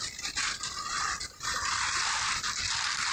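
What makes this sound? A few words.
plastic packet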